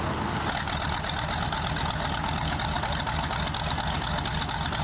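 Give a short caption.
Grumman TBM Avenger's Wright R-2600 twin-row radial engine idling steadily, with the propeller turning.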